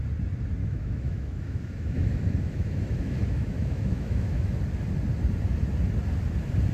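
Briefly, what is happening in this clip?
Big ocean surf breaking on a black lava-rock shoreline: a continuous deep wash of noise from the waves that keeps rising and falling in loudness as sets come in.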